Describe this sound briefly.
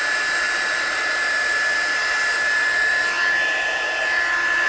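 Craft heat gun blowing steadily, with a steady high whine from its fan motor, drying freshly stamped ink on cardstock.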